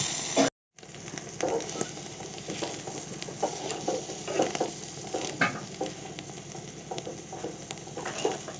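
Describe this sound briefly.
Egg omelette sizzling in hot oil in a small iron tadka pan, with a steel spoon scraping and tapping against the pan.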